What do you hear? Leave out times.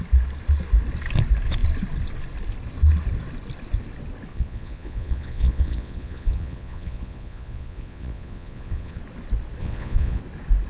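Muffled underwater sound from a GoPro in its waterproof housing: irregular low thumps and rumbles of water moving against the housing, with a few faint sharp clicks.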